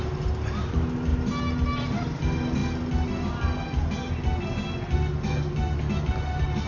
Erchong Floodway, Sanzhong District, New Taipei City - singing
Square in front of the temple, a group of people are singing, Rode NT4+Zoom H4n
Sanzhong District, New Taipei City, Taiwan, 12 February 2012